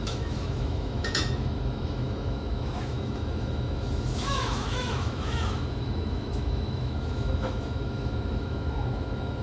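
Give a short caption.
Wooden chopstick stirring and knocking against a nonstick wok of heating oil and soy sauce, a few sharp taps.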